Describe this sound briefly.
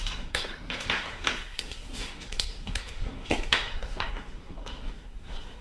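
Handling noise from an electrical cord being plugged into an extension cord and knotted together: irregular clicks, rustles and small clatters.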